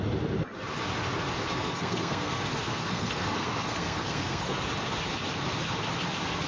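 Steady rushing noise of an Indian Railways express train running at speed, heard from a coach window, with a brief drop about half a second in where the footage cuts.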